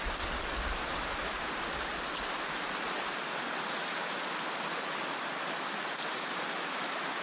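Steady rush of fast-flowing stream water over a riffle, with some low rumble in the first two seconds.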